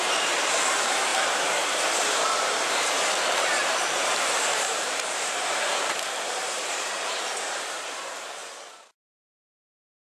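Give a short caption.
Crowd chatter in a large exhibition hall.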